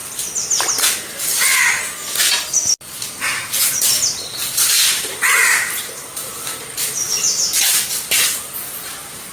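Birds calling: short high chirps repeated several times, and a couple of louder harsh calls about one and a half and five and a half seconds in. A few sudden sharp noises come from water and a landing net being handled at a fish tank.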